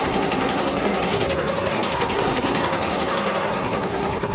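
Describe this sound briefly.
Boat motor running steadily, heard loud and close from aboard the boat, with a rapid, even chatter.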